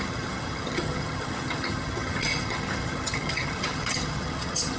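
A fork clicking against a ceramic plate while picking up food, with faint chewing. The sharpest click comes about two and a half seconds in, followed by a few lighter ticks.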